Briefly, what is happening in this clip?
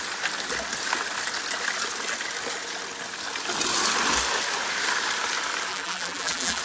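Water gushing steadily from a pump-fed pipe onto gravel in a homemade five-gallon-bucket highbanker.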